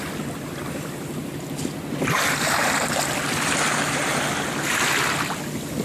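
Seawater rushing and splashing along the hull of a moving sailing boat, with one sudden sharp splash about two seconds in.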